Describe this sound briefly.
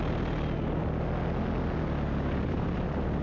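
Paramotor engine and propeller running steadily in flight, a constant loud drone with no change in pitch.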